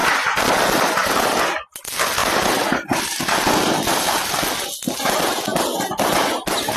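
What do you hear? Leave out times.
Stock of a burning fireworks stall going off: firecrackers and aerial shells exploding in a dense, near-continuous crackle of bangs. The sound drops out suddenly for a moment a few times.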